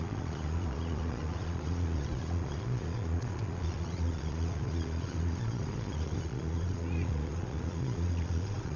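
A small center-console fishing boat's outboard motor idling with a steady low hum, over a haze of water and wind noise. A short rattle of clicks comes near the end.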